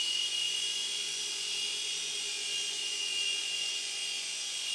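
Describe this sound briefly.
Mini UH-60-style 3-channel coaxial RC helicopter in flight: its small electric motors give a steady high whine along with the buzz of the twin rotors.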